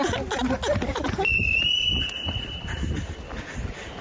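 Voices for about a second, then a single high-pitched steady tone that starts suddenly about one and a half seconds in and lasts nearly two seconds.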